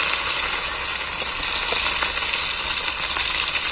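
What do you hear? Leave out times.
Fish frying in hot oil in a frying pan: a steady sizzle.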